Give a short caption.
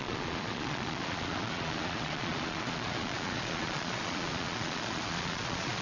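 Tarn Falls waterfall: falling water rushing at an even, unchanging level.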